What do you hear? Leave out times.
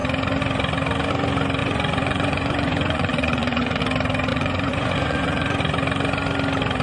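A small motor runs steadily with a low hum as the miniature tractor drags its disc harrow through sand.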